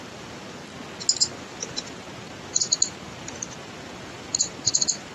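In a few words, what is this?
computer mouse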